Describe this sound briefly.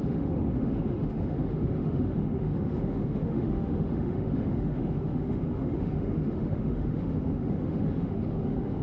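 Jet airliner cabin noise while taxiing: a steady low engine hum and rumble heard from a window seat.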